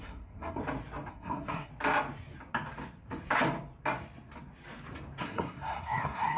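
Sharp knocks and scrapes of a breaker panel board enclosure being worked into an opening in a hollow-block wall. A rooster crows, most clearly near the end.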